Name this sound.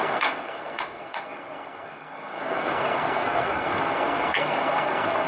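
fan parts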